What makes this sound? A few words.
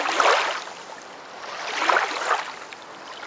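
waves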